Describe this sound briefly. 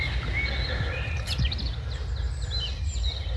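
Outdoor woodland ambience: birds chirping and calling here and there over a low, steady rumble, with a few short rustling or breathing sounds.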